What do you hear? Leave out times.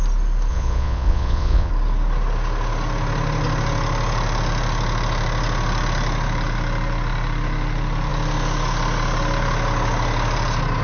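Roll-off garbage truck's diesel engine running steadily.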